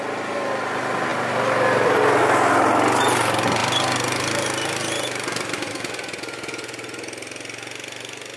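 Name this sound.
ATV engine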